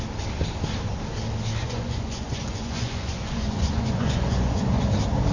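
Marker writing on a whiteboard: a run of faint, quick pen strokes as a word is lettered.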